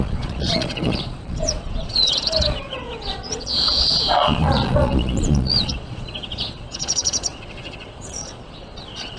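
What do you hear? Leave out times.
Small finches twittering and calling: short high chirps and quick trills in scattered bursts through the whole stretch, with a few lower calls mixed in.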